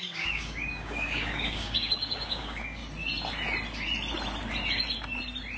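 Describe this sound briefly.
Many birds squawking and chirping in short, repeated arched calls, overlapping throughout.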